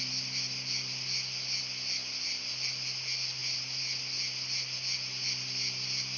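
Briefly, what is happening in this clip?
Cicadas singing in pine trees: a dense, steady, finely pulsing chorus, with a faint low hum underneath.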